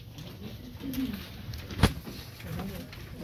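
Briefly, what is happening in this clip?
Soft, indistinct murmuring voices.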